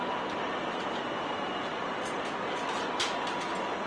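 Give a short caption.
EF71 electric locomotive standing at the platform, its running equipment making a steady noise with a thin steady whine.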